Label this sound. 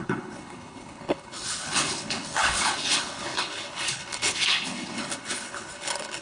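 paper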